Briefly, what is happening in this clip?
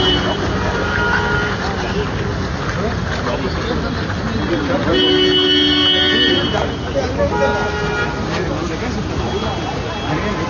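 Car horns honking in street traffic.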